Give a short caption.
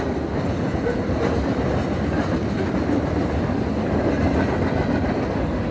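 Freight train of tank cars and autorack cars rolling steadily past, wheels clattering over the rail joints.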